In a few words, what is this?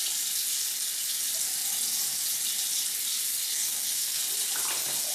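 water tap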